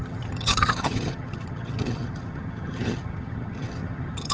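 Crunchy bites into a kkul kkwabaegi honey-twist snack, close to the microphone: a crisp crunch about a second in and another near the end, with quieter chewing crackles between.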